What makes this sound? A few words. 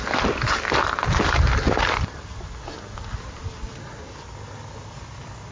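footsteps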